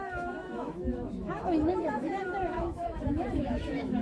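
Speech only: people talking, with voices overlapping one another.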